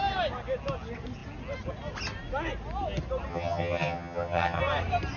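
Scattered distant shouts and chatter of soccer players and spectators, with a couple of short sharp knocks.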